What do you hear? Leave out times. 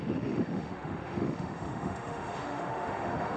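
Freight train of tank cars rolling around a curve: a steady rumble of steel wheels on rail.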